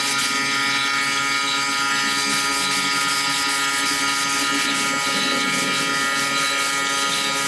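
Air compressor running with a steady faint hum, and the hiss of a compressed-air paint spray gun in use.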